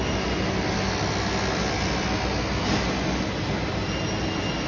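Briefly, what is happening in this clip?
STAR SST-16 CNC sliding-headstock lathe running a machining cycle: a steady machine drone.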